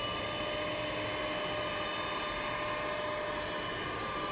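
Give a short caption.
Handheld electric mixer running at steady speed, its beaters whirring through brownie batter in a stainless steel bowl, with a constant high whine.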